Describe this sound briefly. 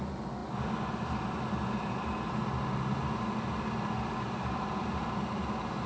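Steady low hum and hiss.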